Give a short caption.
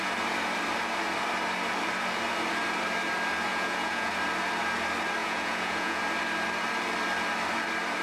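Electric fan blowing air up a holed PVC tube, a steady loud rush of air.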